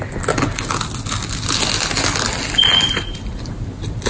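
Crusty baguette of a banh mi crunching and crackling faintly as it is bitten and chewed. A brief high-pitched beep sounds about three seconds in.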